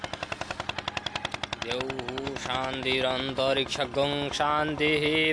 Dashashwamedh Ghat - Benares - India
Petit mix de diverses ambiances
Uttar Pradesh, India, March 2003